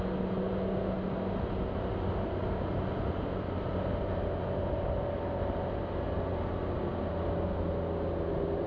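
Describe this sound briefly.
Motorcycle engine running steadily at cruising speed under the rider, heard from the handlebar camera.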